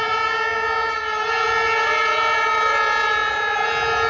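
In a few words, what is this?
horn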